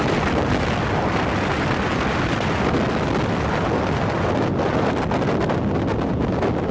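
Steady rush of wind buffeting the microphone on a motorboat under way, with gusts flickering through it around the middle.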